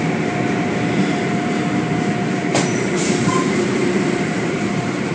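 Automatic tunnel car wash running: a steady din of water spray and machinery as cloth curtains and brushes work over a foam-covered car, with a short knock about two and a half seconds in.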